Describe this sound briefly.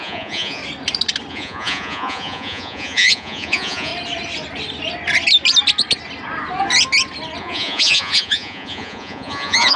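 A flock of lovebirds chattering: many sharp, high chirps and squawks overlapping without a break.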